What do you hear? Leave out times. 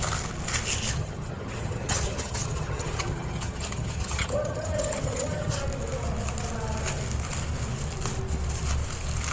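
Thin plastic carrier-bag strips faintly and irregularly crinkling and rustling in the hands as they are knotted into a fringe.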